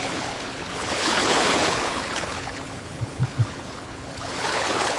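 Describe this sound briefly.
Underwater water noise picked up by a camera on a speargun.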